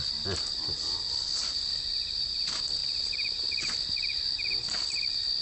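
Steady high-pitched drone of insects, with a faint chirp repeating every half second or so in the middle. Soft footsteps on a dirt path about once a second as a person walks up.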